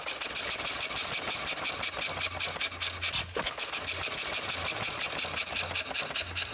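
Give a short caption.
Ajax sideshaft hit-and-miss gasoline engine running under its governor.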